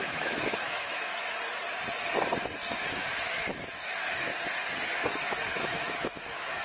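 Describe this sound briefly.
LNER A4 Pacific steam locomotive No. 60009 Union of South Africa standing in steam, with a steady hiss of escaping steam that dips briefly now and then.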